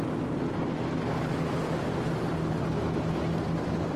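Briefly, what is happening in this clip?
Ferretti 780 motor yacht's engines running at cruising speed, a steady low drone over rushing hull wash, with wind on the microphone.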